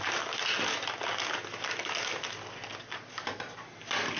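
Clear plastic zip-lock bag crinkling and rustling as it is pulled open and handled, with irregular crackles that are busiest at first and thin out. A single sharper click comes about four seconds in.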